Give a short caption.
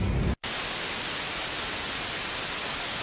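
Loud, even hiss of TV-style white-noise static.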